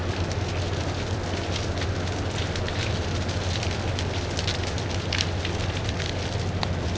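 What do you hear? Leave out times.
Large brushwood bonfire burning, crackling with many sharp pops scattered over a steady rushing noise.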